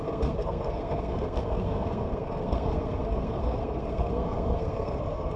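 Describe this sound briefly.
Riding noise from a bicycle-mounted camera: steady wind and road rumble with a constant hum and small rattles.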